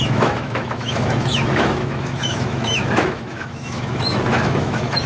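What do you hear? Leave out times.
John Deere 24T PTO-driven square baler running, its chains, sprockets and plunger clattering with many rapid clicks and squeaks.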